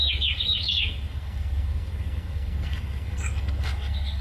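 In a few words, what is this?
bird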